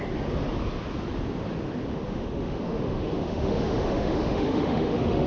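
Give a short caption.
Surf breaking and washing up a sandy beach in a steady rush, with wind buffeting the microphone.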